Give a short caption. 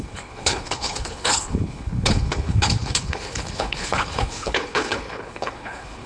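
A quick, irregular run of sharp clicks and knocks with a few heavier thumps: dancers' feet, including high heels, striking stone paving and metal folding chairs knocked and lifted against a table.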